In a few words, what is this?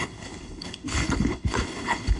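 packaging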